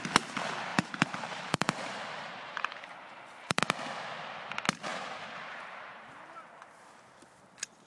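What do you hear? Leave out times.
Live rifle fire.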